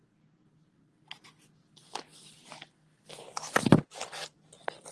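Paper and packaging rustling and crinkling as they are handled close to a phone's microphone, in irregular bursts with a few sharp clicks. It starts about a second in, and the loudest is a heavier knock about four seconds in.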